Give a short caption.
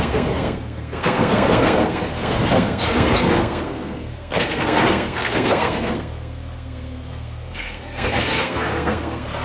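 Yanmar SV18 mini excavator's diesel engine running steadily while its bucket breaks up and drags through floor rubble, with repeated crunching and scraping.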